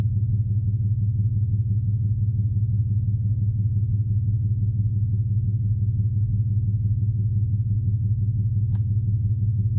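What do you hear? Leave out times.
A steady low hum, one unchanging pitch with overtones.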